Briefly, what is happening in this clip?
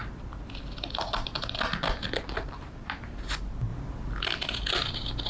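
Hook knife (spoon knife) cutting out the bowl of a wooden spoon: a run of short, crunchy scraping strokes at an uneven pace as shavings peel from the wood.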